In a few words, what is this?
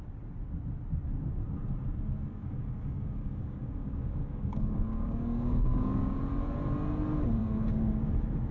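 car engine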